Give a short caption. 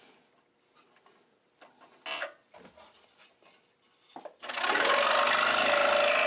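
Scroll saw cutting an interior window cut through quarter-inch wood stock.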